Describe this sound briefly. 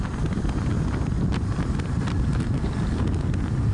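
Wind buffeting the microphone of a moving motorcycle: a steady, loud low roar, with the bike's running noise mixed in underneath.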